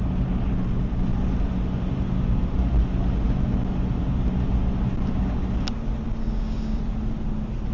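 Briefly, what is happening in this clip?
Mercedes-Benz W126 driving on the highway, heard from inside the cabin: a steady low engine hum over tyre and road rumble.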